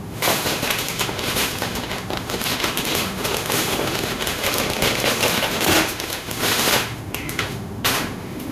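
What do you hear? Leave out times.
Crinkling and rustling as a coiled replacement jet-ski throttle cable is handled.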